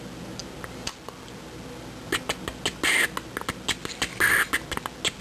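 Zippo lighter being handled as its insert is worked out of the metal case: a quick, irregular run of sharp metallic clicks and short scrapes, starting about one and a half seconds in.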